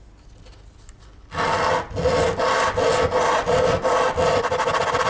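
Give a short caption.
A wooden handle knob rubbed back and forth over a sheet of sandpaper laid flat, sanding patches of filler flush.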